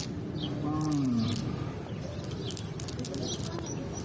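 Birds chirping: many short, high calls scattered throughout, with one short, low call gliding downward about half a second in.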